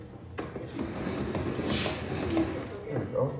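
A fabric roller blind being rolled up by hand, its roller mechanism running with a dense rattle for about two and a half seconds, starting with a click about half a second in.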